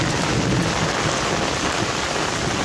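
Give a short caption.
Heavy monsoon rain pouring steadily onto an umbrella and the ground.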